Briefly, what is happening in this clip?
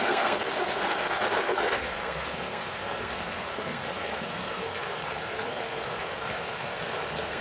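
Night insects chirring in a steady, high, finely pulsing trill.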